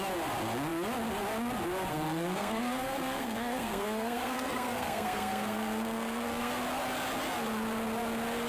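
Rally car engine revving hard through a corner, its pitch rising and falling rapidly with gear changes and throttle blips. About four and a half seconds in it settles into a long, steady, slowly rising drone as the car pulls away. Very loud.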